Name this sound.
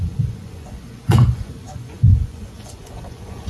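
knocks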